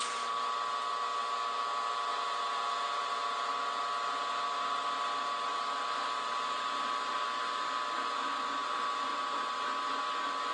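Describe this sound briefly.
Harbor Freight 40939 6x26 milling machine running a 3/4-inch end mill that is side-cutting a steel bar: a steady whine from the motor and gears under the cutting noise.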